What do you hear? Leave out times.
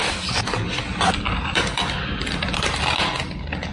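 Plastic packaging being handled.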